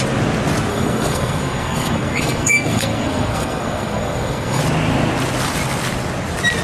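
Steady background noise of a busy outdoor market with vehicle engines running, broken by a few short metallic clicks and clinks, two close together about two and a half seconds in.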